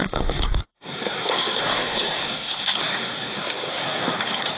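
A sharp knock just under a second in, then, after a short break, soft steady trickling and lapping of water around a canoe gliding on a calm river as it is paddled.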